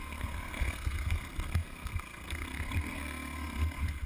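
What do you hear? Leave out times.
Dirt bike engine running under varying throttle on a rocky single-track trail, with rocks clattering and scraping under the tyres.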